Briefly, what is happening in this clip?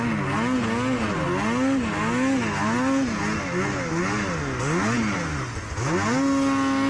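Snowmobile engine revving up and down in quick, repeated blips of the throttle while riding through trees in snow.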